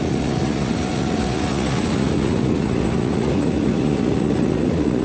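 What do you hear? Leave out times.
Model airplane's motor running steadily in flight, its faint whine under heavy wind rush on the onboard camera's microphone.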